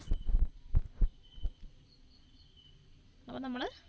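Loud, low handling thumps and knocks, several in quick succession over the first second and a half.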